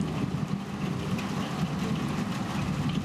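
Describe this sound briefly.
Thunderstorm: steady rain falling, with long rolls of thunder that swell and fade several times.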